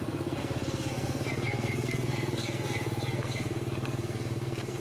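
A small engine running steadily, with a quick run of short, high chirps, each falling in pitch, from a bird through the middle.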